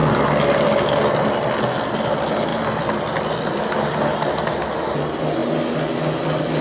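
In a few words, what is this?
locomotive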